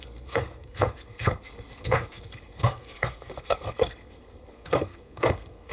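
Chef's knife slicing a large brown mushroom, each stroke knocking onto the cutting board: about a dozen sharp chops at roughly two a second, with a short pause in the middle.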